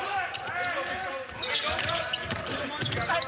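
A basketball being dribbled on a hardwood court during live play, with voices calling out in the arena.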